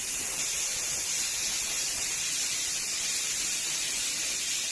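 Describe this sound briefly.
Pressure cooker hissing steam steadily out under its whistle weight, the sign that it has come up to pressure and is whistling.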